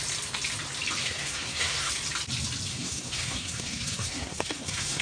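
Water running steadily from a bathtub tap into the tub, with a few faint knocks.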